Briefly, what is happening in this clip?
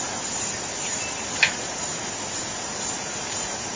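Insects chirring.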